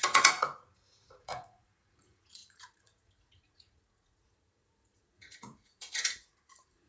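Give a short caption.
Water poured from a plastic bowl and a measuring cup into a pressure cooker holding washed rice, in several separate pours and splashes with quiet gaps between.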